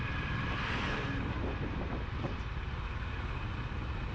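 Honda CB350RS single-cylinder engine running steadily at riding speed, heard from the bike itself. A truck coming the other way passes about a second in as a brief rush of noise.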